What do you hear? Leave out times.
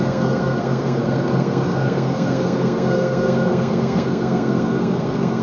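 JNR EF63 electric locomotive standing with its auxiliary machinery running: a steady mechanical hum made of several held tones, unchanging throughout.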